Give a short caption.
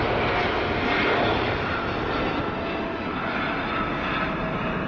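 Boeing 777-200's General Electric jet engines at full takeoff thrust.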